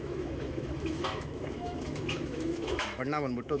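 Domestic pigeons cooing, a low wavering call that goes on through most of the stretch, with a man's voice coming in near the end.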